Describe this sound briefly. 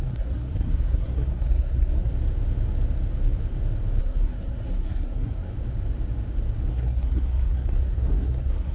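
Steady low road and engine rumble of a car driving a winding country road, heard from inside the cabin through a dashboard camera.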